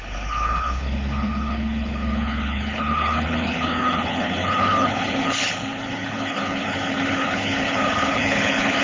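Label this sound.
forklift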